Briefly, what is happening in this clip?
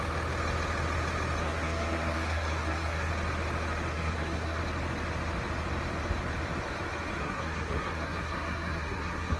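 Dump truck's engine idling steadily.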